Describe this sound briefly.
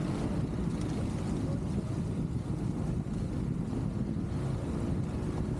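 ATV engine running, a steady low drone with no breaks or changes in speed.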